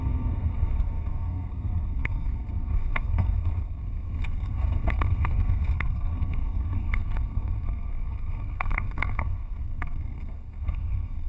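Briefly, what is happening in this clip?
Subaru Impreza GT rally car's engine, heard from inside the car at race pace, revving up and down through the gears with scattered sharp knocks and ticks from the road.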